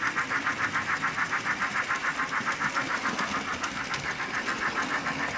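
Steam-locomotive chuffing from the built-in DC sound unit of an HO scale Thomas model train: rapid, even chuffs at a steady pace.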